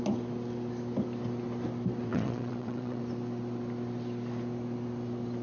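Steady low electrical hum from the sound system, with a few short soft knocks in the first two and a half seconds.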